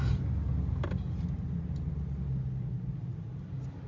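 Dodge Challenger R/T's 5.7-litre HEMI V8, heard from inside the cabin as a low, steady rumble at low speed that fades as the car slows. A light click comes about a second in.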